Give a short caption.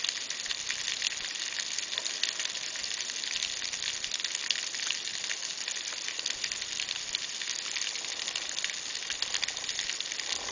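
Underwater ambience: a steady fine crackling hiss.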